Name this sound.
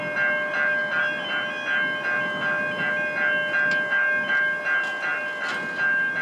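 crossing bell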